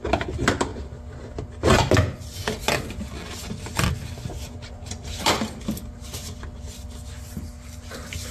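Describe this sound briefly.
Irregular knocks, clicks and scrapes of a funnel being pushed and wiggled into a tight gap in a UTV engine bay, rubbing and tapping against the metal frame and linkage parts, with a few sharper knocks.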